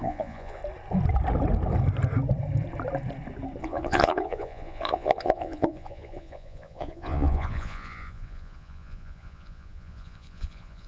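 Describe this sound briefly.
Water gurgling and rushing past an underwater camera, with low irregular rumbling surges and bubbling.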